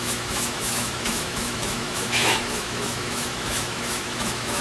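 Brush swishing back and forth as clear shellac is brushed onto a wooden slab, about three soft strokes a second, with one louder swipe about halfway through. A faint steady low hum runs underneath.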